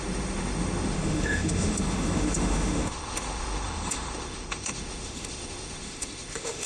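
Bent steel bars clinking against each other and the bender's steel frame as they are handled: a few sharp metallic clicks, the loudest about four and a half and six and a half seconds in. A low background rumble fades out about three seconds in.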